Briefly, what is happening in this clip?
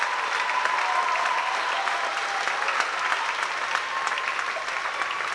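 Audience applauding, with a few voices calling out.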